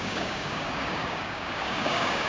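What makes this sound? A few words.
ocean waves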